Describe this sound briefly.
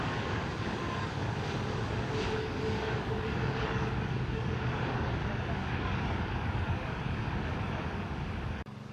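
Jet airliner's engines running loud and steady.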